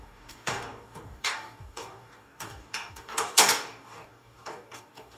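Aluminum radiator being worked down into a truck's radiator core support: a string of irregular knocks and scraping clunks, the loudest a little before three and a half seconds in.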